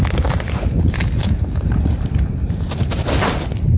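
Tools being picked up off snowy ground: scattered clicks, clinks and crunching steps, with a loud knock at the very end. Wind rumbles on the microphone throughout.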